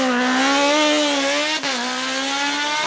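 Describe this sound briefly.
Suzuki Hayabusa inline-four motorcycle engine in a Gloria C8P Evo hillclimb prototype.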